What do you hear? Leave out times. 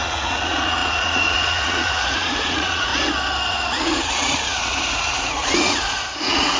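Handheld drill with a mixing paddle churning filler into MMA resin in a plastic bucket.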